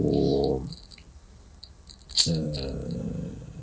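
A man's voice holding two drawn-out hesitation sounds: one at the start that lasts about a second, and a second one about halfway through that fades away. A short click comes just before the second.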